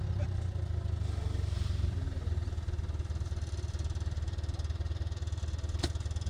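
Backhoe loader's diesel engine idling, a steady low hum. A single sharp click about five and a half seconds in.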